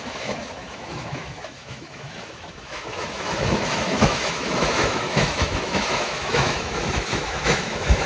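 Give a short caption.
African elephants sloshing and splashing in a wallow of wet mud, with the occasional dull thud, over wind buffeting the microphone.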